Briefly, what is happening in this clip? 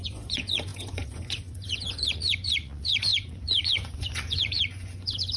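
Young chickens, almost a month old, peeping in a brooder: many short, high, faint peeps, sometimes several in quick succession, over a steady low hum.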